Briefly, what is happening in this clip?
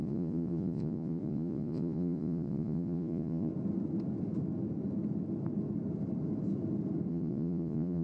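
Jet airliner's engines and airflow heard from inside the passenger cabin during the climb after takeoff: a steady, even low drone that does not change.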